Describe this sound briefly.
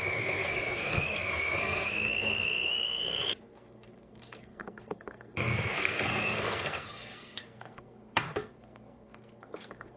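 Clinks and scrapes of a measuring cup and utensils against a stainless-steel mixing bowl.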